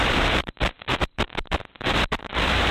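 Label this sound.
radio static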